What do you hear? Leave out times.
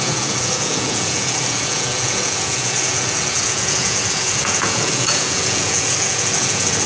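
Pork pieces frying in oil in a metal pot, just coated with a fish-sauce and caramel seasoning, under a steady sizzle.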